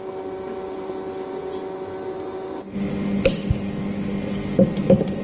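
Steady humming room tone that shifts abruptly a little before halfway, then a few sharp clicks in the second half as a battery is fitted into a GoPro Hero 10 camera and its battery compartment handled.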